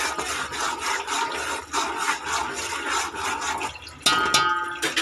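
Watery green masala paste, rinsed out of a bowl, sizzling and spattering in hot oil in a large cooking pot. A short squeaky scrape comes a little after four seconds in.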